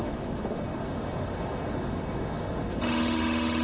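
Steady road and engine noise of a moving car. About three seconds in, a steady buzzing warning tone sounds for about a second and cuts off: the lane departure warning alerting that the car is on the white line.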